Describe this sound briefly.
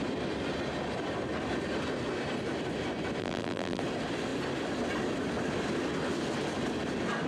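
Freight train of open-top hopper cars rolling past close by: a loud, steady rumble of steel wheels on the rails, with scattered sharp clicks as the wheels cross rail joints.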